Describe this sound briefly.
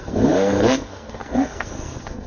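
Yamaha YZ250F single-cylinder four-stroke dirt bike engine under way at low speed, its revs rising and falling in repeated throttle blips.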